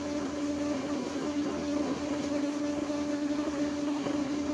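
A TIG welder's water cooler pump and an induction heater's cooling fan running together: a steady hum over an even whirring hiss. The pump is circulating cooling water through the induction coil's copper tubes.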